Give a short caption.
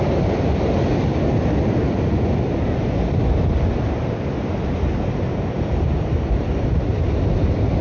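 Ocean surf washing and breaking against shoreline rocks, a steady rush of water.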